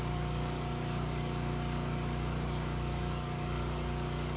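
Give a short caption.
Motorised calf milk-feeding cart running steadily: an even mechanical hum with several steady whining tones over a low drone.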